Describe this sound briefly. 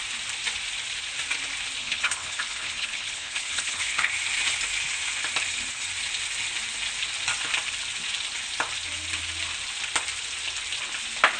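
Pork chops frying in oil in a pan: a steady sizzle broken by scattered sharp crackles.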